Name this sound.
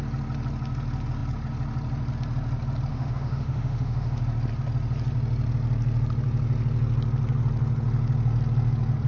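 car engine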